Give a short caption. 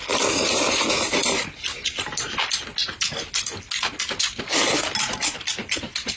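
Two people loudly slurping noodles with chopsticks in long, irregular bursts.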